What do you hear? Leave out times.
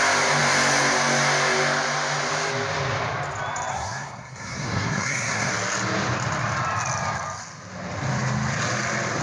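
Monster truck engines revving hard, the pitch rising and falling with the throttle, in several short stretches with brief drops in level between them.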